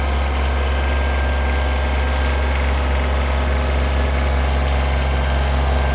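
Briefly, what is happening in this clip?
Kubota BX2822A sub-compact tractor's three-cylinder diesel engine running steadily as it pushes its front-mounted snowblower through snow.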